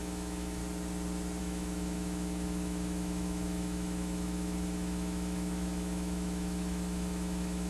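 Steady electrical mains hum, a low buzz with evenly spaced overtones, with no other sound heard.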